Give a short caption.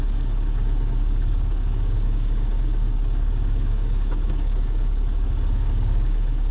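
Small fishing boat's engine running steadily.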